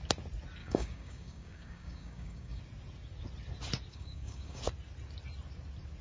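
Outdoor ambience: a steady low rumble with a few sharp clicks scattered through it.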